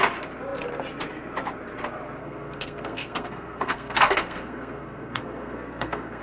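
Snack vending machine in use: scattered clicks and knocks over a steady hiss, with a louder clatter about four seconds in.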